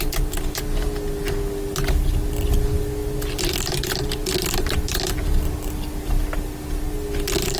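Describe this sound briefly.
Typing on a computer keyboard: irregular runs of keystroke clicks with short pauses between them. A faint steady hum runs underneath.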